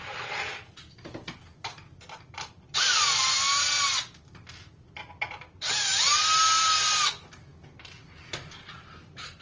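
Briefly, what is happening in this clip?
Milwaukee cordless drill-driver backing bolts out.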